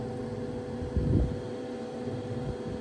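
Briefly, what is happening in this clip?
A Bryant gas furnace's newly replaced draft inducer motor starting up on the first fire-up after repair.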